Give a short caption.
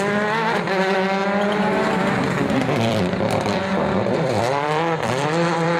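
Rally car engines revving hard, the engine note climbing and dropping again and again through gear changes and lifts off the throttle.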